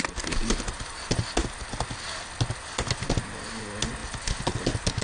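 Computer keyboard and mouse clicking: single sharp clicks spaced unevenly, with a quick run of keystrokes near the end.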